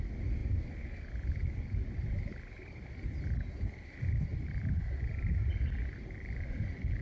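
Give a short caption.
Mountain stream running out of sight under a steady, high-pitched trilling chorus that pulses without a break.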